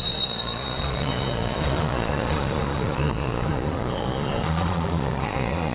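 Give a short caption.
Volleyball being played in a sports hall.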